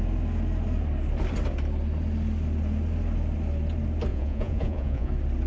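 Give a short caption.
Doosan DX55 mini excavator's diesel engine running steadily with a heavy low rumble, heard from the cab while the bucket digs a trench. A few short knocks sound along the way.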